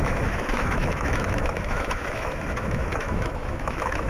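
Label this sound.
mountain bike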